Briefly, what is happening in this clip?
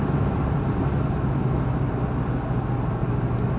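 Steady engine and tyre drone of a car driving at highway speed, heard from inside the cabin.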